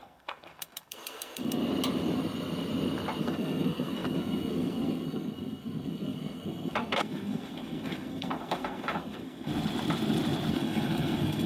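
Gas camp stove being lit: a rapid run of igniter clicks, then the burner catches about one and a half seconds in and runs with a steady low roar. A few sharp clacks of cookware sound over it later on.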